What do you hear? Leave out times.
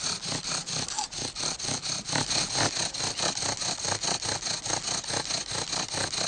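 Bow drill: a wooden spindle driven back and forth by a bow strung with tent guy-line cord, grinding into a piece of bark in a fast, steady rhythm of strokes to make a friction ember.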